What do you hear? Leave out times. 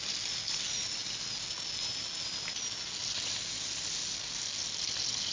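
Egg-and-flour-battered hot dog deep frying in hot oil: a steady sizzle with scattered crackles and pops.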